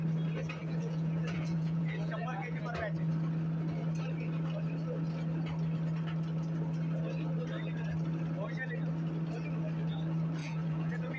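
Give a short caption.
Coconut husk shredder running steadily with a constant low drone while coir fibre is fed into its hopper, with scattered crackling over the drone.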